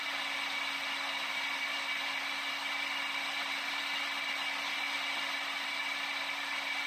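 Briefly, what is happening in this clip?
Countertop blender running steadily while it blends a fruit and vegetable smoothie.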